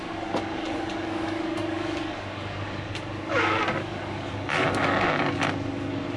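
Wardrobe door in a train sleeper cabin creaking as it is swung open, with a few light knocks, a falling creak about halfway through, and a short rustle a second later, over a steady low hum.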